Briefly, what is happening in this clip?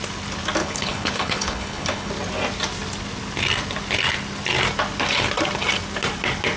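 A metal spoon tapping and pressing the crisp breaded crust of freshly fried chicken in a wire-mesh fry basket.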